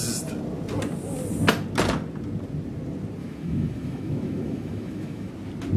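Thunderstorm: thunder rumbling over steady rain, with a loud burst right at the start and a few sharp cracks in the first two seconds.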